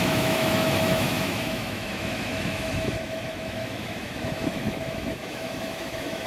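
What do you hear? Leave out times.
SBB Ce 6/8 III 'Crocodile' electric locomotive running past close by.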